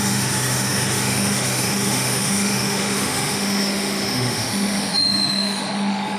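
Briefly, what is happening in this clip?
Steady drone of heavy factory machinery, with several held low tones and a faint high whine.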